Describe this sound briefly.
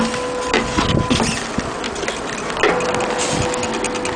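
Wooden case and movement of a vintage Elliott Westminster mantle clock being handled, with irregular clicks and several louder knocks.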